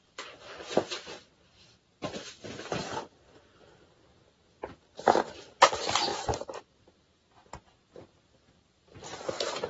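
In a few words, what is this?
book pages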